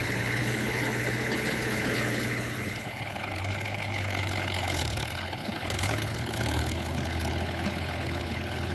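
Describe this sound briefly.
Diesel engines of a JCB 3DX backhoe loader and Mahindra tractors running steadily.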